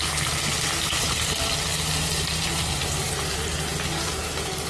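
Freshly added sliced onions sizzling in hot sesame oil in a kadai: a steady frying hiss with a few small crackles.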